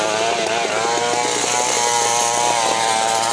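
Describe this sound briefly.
Large two-stroke chainsaw running at full throttle, ripping lengthwise through a big bengkirai hardwood log into slabs. The engine note wavers up and down as it loads and clears in the cut.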